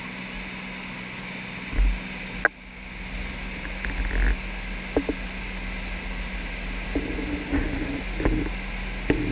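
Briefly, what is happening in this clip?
A light aircraft's engine and propeller heard from inside the cabin: a steady drone with several hum tones.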